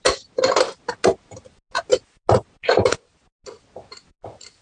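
A wedge of hard Pecorino Romano cheese rubbed down a handheld rasp grater: a quick series of short scraping strokes, about two or three a second, growing fainter after about three seconds.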